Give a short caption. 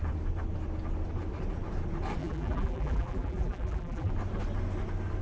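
Intercity bus on the move, heard from on board: a steady low engine drone mixed with road noise.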